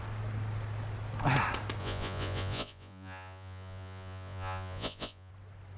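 Paintball markers firing: a quick string of shots, several a second, about a second in, then three loud sharp shots in fast succession about four and a half seconds in.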